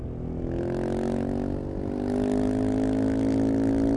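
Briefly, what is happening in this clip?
KTM 690 SMC's single-cylinder engine through an Akrapovic full exhaust, riding on the road. The engine note climbs under throttle several times and drops back at each gear change or when the throttle is eased off.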